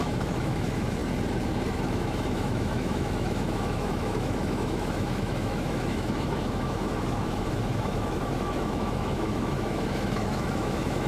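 Motor draisine travelling along narrow-gauge railway track: its engine running steadily under the noise of the wheels jolting over rough, uneven rails.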